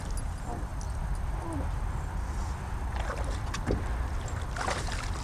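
A hooked trout thrashing at the surface beside a drift boat as it is brought to the net: a few short splashes, with a longer spell of splashing near the end, over a steady low rumble.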